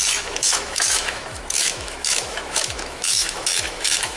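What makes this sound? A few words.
ratchet wrench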